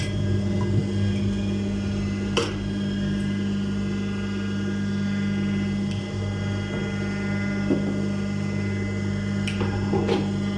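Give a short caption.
Industrial sewing machine's motor humming steadily.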